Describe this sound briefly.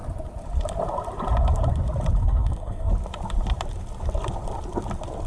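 Muffled water noise picked up by a camera held underwater: an uneven low rumble with scattered clicks and crackles.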